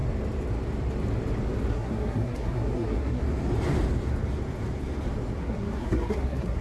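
Steady low rumble of a vehicle driving at speed on an asphalt highway: engine and tyre noise, swelling briefly about three and a half seconds in.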